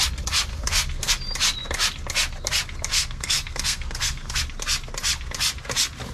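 Hand trigger spray bottle pumped rapidly, about four quick hisses a second, misting hot peanut oil onto the inside of an offset smoker's cook chamber to season it.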